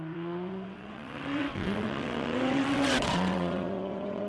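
Swapped-in Audi RS3 2.5 TFSI inline five-cylinder in a MK7 Golf R, on an aftermarket downpipe and midpipe exhaust, accelerating hard. Its note climbs in pitch and falls back twice, about one and a half and three seconds in, loudest around the second fall.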